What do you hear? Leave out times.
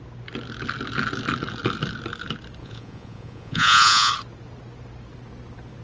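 Pull-back motor of a die-cast Ertl Thomas toy engine being wound.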